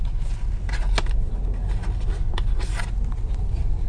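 Paper being handled: the pages of a handmade paper journal folio are turned and pressed, giving a few short rustles and light taps scattered through.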